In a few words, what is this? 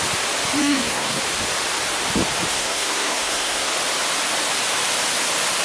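waterfall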